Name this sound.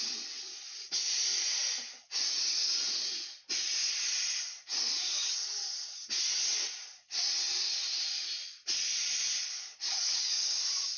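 breathing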